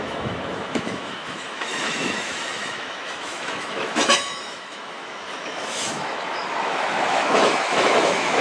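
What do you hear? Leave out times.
A train moving slowly on the rails, reversing into the yard.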